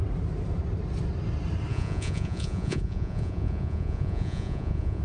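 Steady, loud low rumble of a road vehicle in motion, heard from on board.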